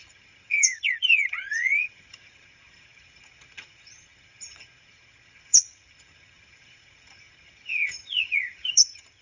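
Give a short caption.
Green-winged saltator (trinca-ferro) singing.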